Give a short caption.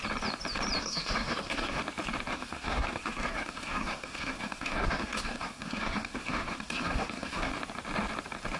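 Footsteps on a gravel path while walking.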